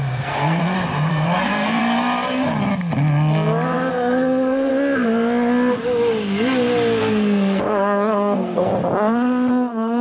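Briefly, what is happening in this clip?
Rally car engines at full throttle.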